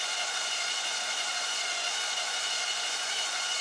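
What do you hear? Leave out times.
Small electric motor of a Lego Technic model crane whining steadily through its gearing as it folds an outrigger leg.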